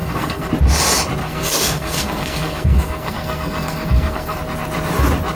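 Rottweiler panting with its mouth open, heavy breaths coming irregularly about once a second.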